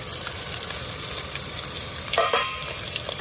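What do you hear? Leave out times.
Ribeye steak sizzling as it sears in a very hot stainless-steel pan: a steady frying hiss.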